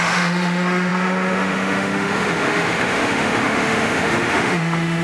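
A censor bleep, a steady beep lasting about half a second, then an Infiniti G37's VQ37 V6 engine droning steadily under way. The engine's pitch dips slightly about four and a half seconds in.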